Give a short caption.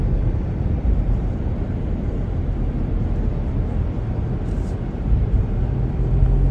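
Steady low rumble of car cabin noise, engine and road sound heard from inside the car.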